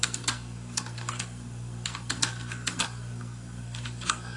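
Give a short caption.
Computer keyboard typing in quick runs of key clicks.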